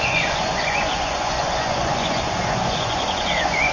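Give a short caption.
Birds chirping and calling in short bursts over a steady background noise.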